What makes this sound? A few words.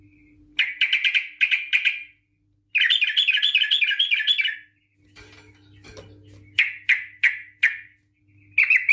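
bulbul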